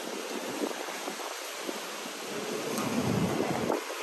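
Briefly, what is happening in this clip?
Outdoor ambience with a low rumble of wind on the microphone that cuts in and out abruptly, over a thin steady hiss, with a couple of faint high chirps.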